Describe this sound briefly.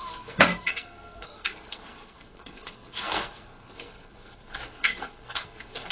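Irregular knocks, bumps and rustles of someone moving about and handling things in a room.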